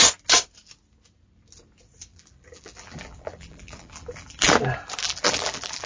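Product packaging torn open and crinkled by hand: a few sharp rips right at the start, a pause of about four seconds, then steady crinkling from about four and a half seconds in.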